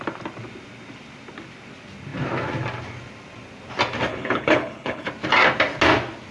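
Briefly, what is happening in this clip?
Metal spoon stirring a thick mixture in a plastic tub, with quick light clicks against its sides.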